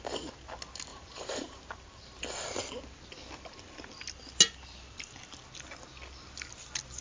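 Close-miked eating: a forkful of rice noodles slurped, then chewed, with scattered wet mouth sounds and a few short noisy bursts. Two sharp clicks, one at the start and one about four and a half seconds in.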